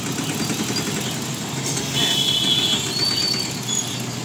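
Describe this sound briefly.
Road traffic crossing at once: motorcycle and tractor engines running steadily, with several short vehicle-horn toots and people's voices.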